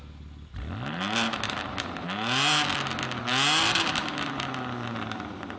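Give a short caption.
BMW M4 Competition (G82) twin-turbo inline-six through a Fi Exhaust valvetronic catback with catless downpipes, valves open: idling.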